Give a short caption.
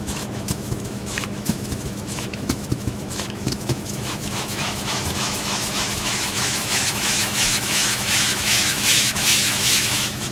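A pizza being prepared by hand on the counter.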